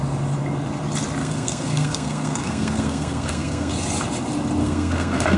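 Gasoline trickling out of a chainsaw's fuel tank through a paint-strainer funnel into a jug as the tank is drained.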